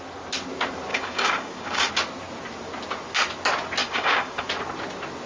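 Clear protective plastic film being peeled and pulled off a new flat-panel display's screen: an irregular run of sharp crinkles and clicks, the loudest about three seconds in.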